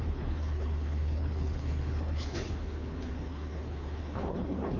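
Front-load garbage truck's diesel engine running with a steady low drone, a short hiss about two and a half seconds in and a brief rough noise near the end.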